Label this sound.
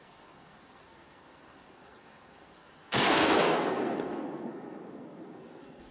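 rifle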